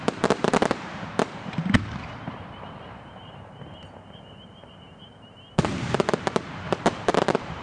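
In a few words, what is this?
fireworks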